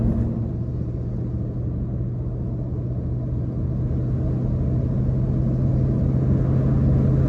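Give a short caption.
Old pickup truck's engine and road noise heard from inside the cab while driving, a steady low hum.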